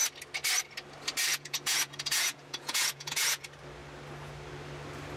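Cordless impact wrench hammering in short repeated bursts as it breaks loose the main bearing cap bolts on a Ford 302 V8 block, stopping about three and a half seconds in.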